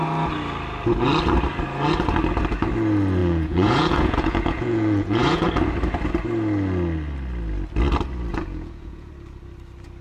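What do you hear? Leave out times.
A 2018 Audi RS3 Sportback's turbocharged 2.5 TFSI five-cylinder engine, heard at the exhaust, is revved again and again while stationary, rising and falling quickly with sharp cracks as the revs drop.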